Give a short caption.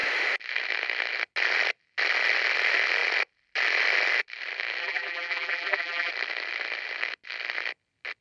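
Walkie-talkie static: a string of short takes of crackling two-way radio hiss with a thin, telephone-like sound, broken by brief cuts.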